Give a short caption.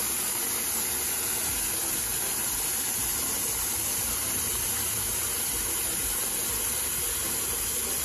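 Water jetting from a garden hose spray wand into a small koi pond as it is refilled: a loud, steady splashing rush that starts abruptly.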